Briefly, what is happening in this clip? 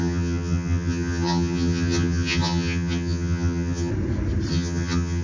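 Goat hoof being trimmed with a hand blade: scattered short sharp clicks of the blade cutting through hoof horn, over a steady low mechanical rumble.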